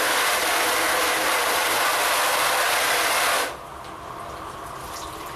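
Water hose spray nozzle hissing steadily against a silkscreen, rinsing the still water-soluble, unexposed emulsion out of the stencil. The spray cuts off suddenly a little past halfway, leaving a quieter low background.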